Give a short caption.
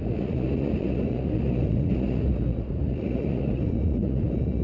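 Airflow from paraglider flight buffeting the camera's microphone: a steady low rush that swells and eases.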